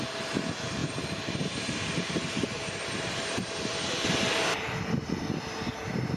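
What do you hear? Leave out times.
Bombardier CRJ900 regional jet running with a steady jet whine, holding a couple of steady tones, over a gusty low rumble.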